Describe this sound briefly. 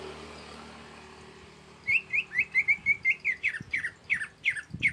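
Greater green leafbird (cucak ijo) calling.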